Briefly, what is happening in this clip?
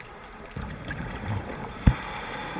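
Muffled underwater sound picked up through a camera housing.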